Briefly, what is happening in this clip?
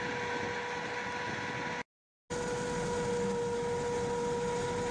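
A tractor-driven pumpkin seed harvester running steadily as it throws out pumpkin pulp: a dense mechanical drone carrying a constant high whine.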